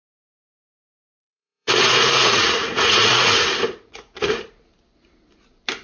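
Small electric blender-chopper grinding hard dried turkey tail mushroom pieces, run in pulses by pressing down on its lid. It starts abruptly about two seconds in with two runs of about a second each, then two short pulses.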